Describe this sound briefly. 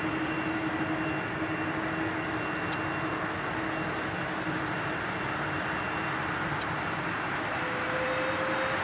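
A Boeing 777-300's twin jet engines at taxi idle: a steady drone with a low, even hum.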